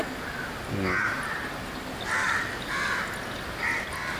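Crows cawing a few times, over a steady low background noise.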